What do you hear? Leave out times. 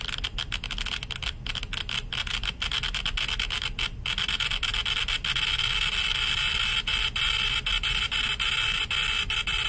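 Geiger counter crackling.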